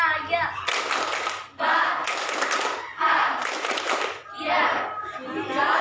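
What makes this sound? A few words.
clapping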